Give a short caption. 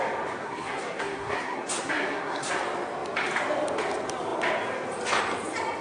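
Indistinct voices talking in a reverberant stairwell, with several sharp clicks scattered through.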